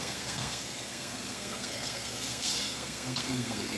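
Light clicks and small knocks of hands and tools handling a bare electric fan motor on its stand, over a steady low background hiss; a sharper click comes near the end.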